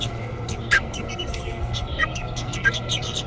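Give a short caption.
American robin nestlings begging.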